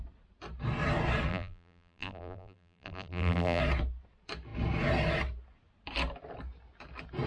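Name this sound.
file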